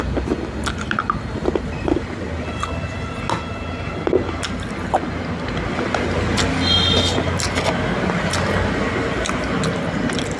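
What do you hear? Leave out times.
Person eating, with irregular crisp crunches and cracks as dry baked-clay crumbles and red clay paste are bitten and chewed close to the microphone.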